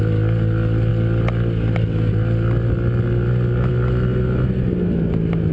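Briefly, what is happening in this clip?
Dirt bike engine running steadily under way, heard from the rider's chest with wind rumble on the microphone.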